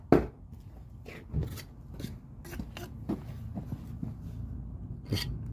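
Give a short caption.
Steel pointing iron scraping and chopping excess hot lime mortar out of brick joints in a series of short, irregular strokes.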